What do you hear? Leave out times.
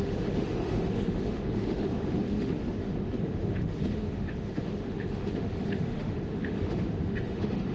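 Steady in-cabin road noise of a Tesla electric car driving on a wet road in rain: a low rumble of tyres on wet pavement with rain hissing on the glass.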